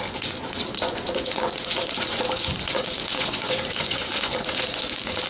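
Eggplant slice sizzling on a hot grill plate, with many small crackles and pops.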